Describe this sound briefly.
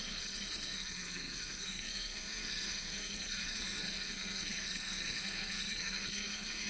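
Brushless motors and propellers of a DJI F550 Flame Wheel hexacopter whining in flight, heard from a camera mounted on its frame. The pitch of the whine wavers up and down as the motors speed up and slow down, over a constant high whistle.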